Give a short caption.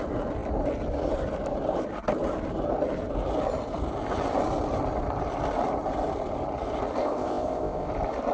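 Skateboard wheels rolling over rough asphalt.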